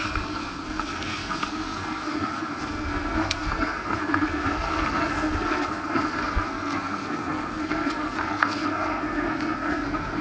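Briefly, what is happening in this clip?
Skis sliding over snow, with wind rushing across the microphone of a skier's camera on a downhill run.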